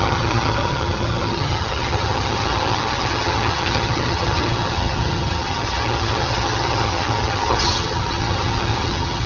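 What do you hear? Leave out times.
Plasser & Theurer 08-32 U ballast tamping machine at work.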